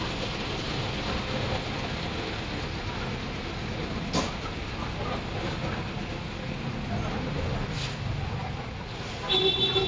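Busy city street ambience: a steady din of traffic and distant voices, with one sharp knock about four and a half seconds in.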